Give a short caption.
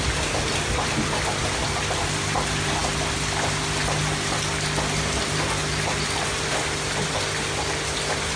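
Steady rain pattering.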